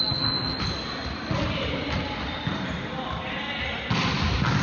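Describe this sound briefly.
Volleyball being struck during a rally, a few sharp hits of hand and forearm on the ball.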